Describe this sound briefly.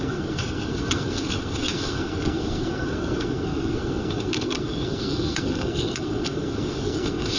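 Thin stainless-steel plates of a folding Tetra Drip coffee dripper clicking and clinking against each other while being handled.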